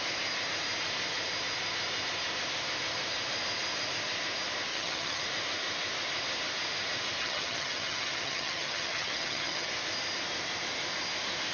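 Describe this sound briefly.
Main diesel engine of a river pusher tug, rated at 1,700 hp, running steadily under way.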